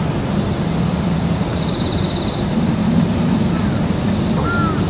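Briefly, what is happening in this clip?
Outdoor park ambience: a steady low rumble, like distant traffic, under a constant high insect buzz.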